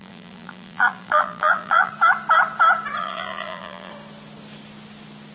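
A turkey yelping: seven evenly spaced yelps, about three a second, followed by a fainter, rougher tail that fades out.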